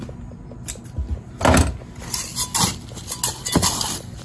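Repotting handling sounds: one sharp knock about one and a half seconds in, then scattered light clicks and rustling as succulents, soil and pots are worked by hand.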